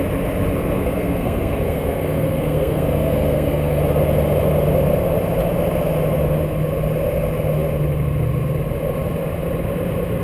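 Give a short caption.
Engine of a 4x4 driving slowly along a snow-covered track, a steady low rumble with the engine note shifting a couple of times.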